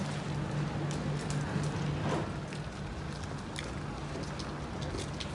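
Outdoor ambience in light rain: an even wash of rain noise with scattered sharp ticks and a low steady hum underneath.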